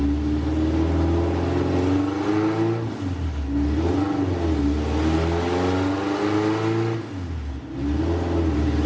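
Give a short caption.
Honda B20 four-cylinder engine with Crower 404 cams, running on a 100-shot of nitrous, making a full-throttle pull on a chassis dyno. The revs climb in several stretches with brief dips.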